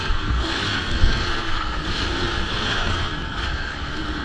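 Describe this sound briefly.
Kawasaki KDX200's two-stroke single-cylinder engine revving up and down under changing throttle as the dirt bike is ridden over rough trail, with knocks and rattles from the bike over bumps.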